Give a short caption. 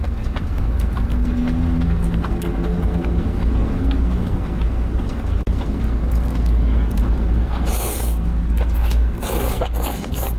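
Close-miked eating of spicy instant noodles and enoki mushrooms: wet chewing clicks throughout.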